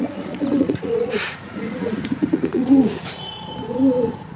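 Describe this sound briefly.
Domestic pigeons cooing over and over, many rising-and-falling coos overlapping one another, with a few faint clicks among them.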